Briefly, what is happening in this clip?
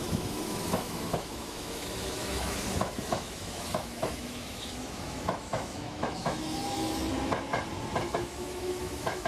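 A Sanyo Electric Railway 5000 series electric train departs and gathers speed past the platform. Its traction motors whine, rising in pitch, while the wheels click over the rail joints faster and faster.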